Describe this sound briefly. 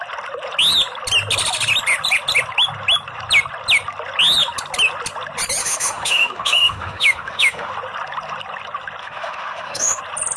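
Orange-headed thrush singing in repeated bursts of high, quickly varied phrases over a steady rush of flowing water.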